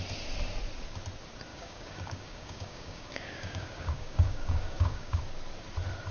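Scattered faint clicks of a computer mouse as a document is opened and paged through, with soft low thumps in between.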